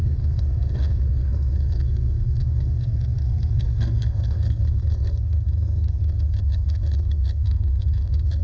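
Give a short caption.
1970 Plymouth Duster's 440 big-block V8 heard from inside the cabin while driving.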